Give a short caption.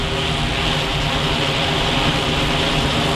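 Tethered multirotor drone's propellers humming steadily, with wind buffeting the microphone in a low rumble.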